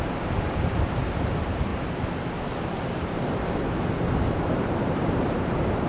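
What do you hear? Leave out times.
Ocean surf breaking and washing up on a sandy beach.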